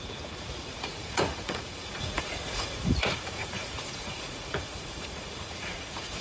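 A few sharp clicks and taps as a plastic rain-gutter connector is handled and snapped onto the gutter, the loudest about three seconds in, just after a dull knock.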